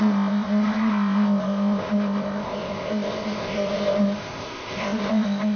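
Union Pacific Big Boy 4014 steam locomotive whistle blowing: one long, low, steady blast of about five seconds that slides up to pitch as it opens, then after a brief break a second, shorter blast near the end.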